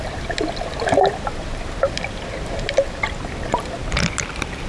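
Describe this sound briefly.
Muffled underwater sound of water moving and gurgling around a submerged camera, with scattered sharp clicks and pops.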